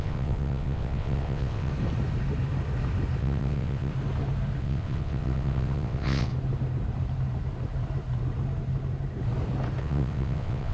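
A tow boat's engine running steadily at low speed with a deep, even hum, with wind on the microphone. A short hiss about six seconds in.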